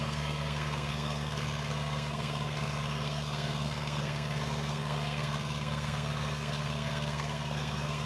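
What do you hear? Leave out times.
A 4-inch sand dredging pump set running with a steady, unchanging drone, while sand-and-water slurry gushes from the discharge pipe and splashes into a pool.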